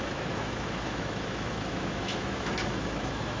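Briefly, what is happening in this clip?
Steady outdoor bazaar din, a constant noisy rumble like nearby traffic or machinery.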